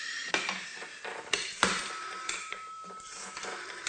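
A few sharp knocks and clicks of objects being handled, with a faint steady tone in the second half.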